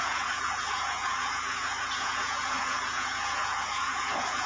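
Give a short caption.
Tractor engine running steadily while its rear-mounted crane boom works.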